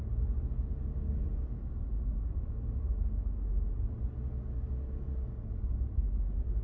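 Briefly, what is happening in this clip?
Steady low rumble of road and engine noise from inside a car cruising on an expressway at about 80 km/h.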